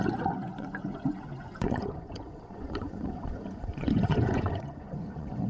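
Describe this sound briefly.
Scuba breathing through a regulator underwater: a sharp hiss on each inhale and gurgling bubbles on each exhale, a few breaths over the stretch.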